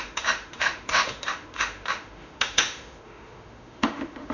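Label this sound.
food processor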